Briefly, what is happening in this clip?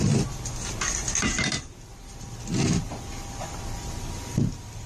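Scattered knocks and clinks of kitchenware being handled on a table, including a slow cooker's glass lid and a plastic kettle.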